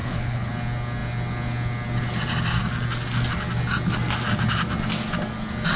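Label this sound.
hum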